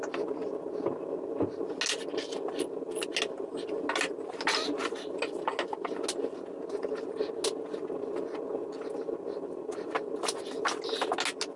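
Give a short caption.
Wooden boards and pieces being handled and set down on a wooden workbench: scattered sharp knocks and clicks, some loud, over a steady low hum.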